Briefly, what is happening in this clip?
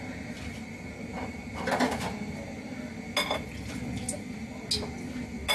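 Kitchen clatter around an empty aluminium kadai heating on a gas burner: sharp metallic clinks and knocks of cookware, scattered irregularly over a steady low hum.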